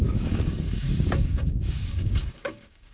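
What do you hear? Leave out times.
Cardboard box and styrofoam packing being handled as a large shipping box is pulled up off a foam-packed tailgate, with scraping, rustling and clicks over a low, uneven rumble.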